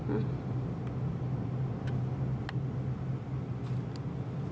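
Steady low drone of a car's engine and tyres, heard from inside the cabin while driving slowly, with a faint click about halfway through.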